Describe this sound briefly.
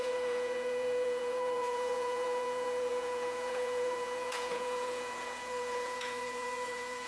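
Pantum M6559NW laser all-in-one's automatic document feeder and scanner running as it pulls pages through: a steady mechanical whine.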